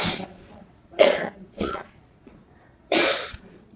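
A person coughing about four times in short, separate bursts, the loudest a little after a second in.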